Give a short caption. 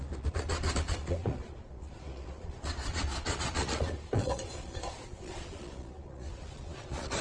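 A round metal cutter pressed down through rolled bread dough, scraping against the floured countertop in three faint stretches of rubbing.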